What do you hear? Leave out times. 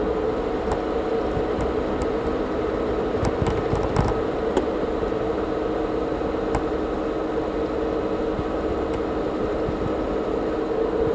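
A car driving along a road, heard from inside the cabin.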